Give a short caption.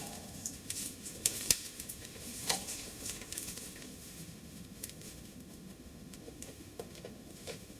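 Close-up handling noise from making a bait of honey, butter and fish oil on gauze: scattered small clicks, taps and rustles.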